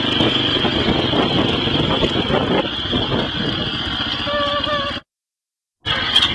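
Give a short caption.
ATV engine running hard while riding a rough dirt trail.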